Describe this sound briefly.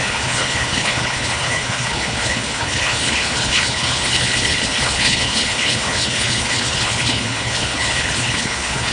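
Steady background hiss with a low hum and a faint thin high tone, unchanging throughout, with no distinct sound events.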